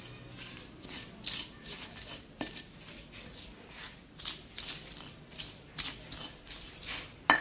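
Stone pestle grinding chilies and garlic on a flat stone mortar (ulekan and cobek): irregular faint scraping and crushing strokes, the loudest one near the end.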